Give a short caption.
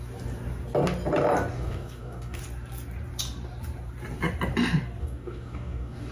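Plates and cutlery clinking and clattering on a tabletop in short, scattered bursts.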